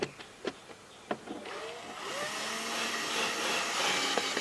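A few light clicks of hardware being handled. Then, from about two seconds in, a small electric motor whirs steadily with a hiss, growing slightly louder.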